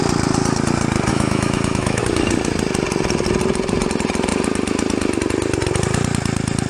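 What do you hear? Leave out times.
Druzhba-4 Elektron two-stroke chainsaw running while sawing wood.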